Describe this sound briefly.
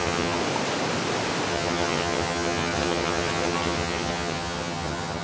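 Steady rush of a steep, tiny mountain creek cascading in small waterfalls over granite slabs.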